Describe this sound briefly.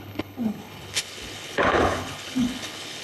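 Hot metal baking tray of oven-roasted potato halves sizzling steadily.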